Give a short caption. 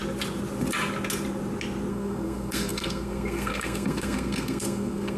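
Cutters snipping nylon zip ties on a toaster's wiring harness.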